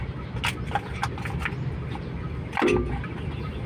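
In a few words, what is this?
hand tools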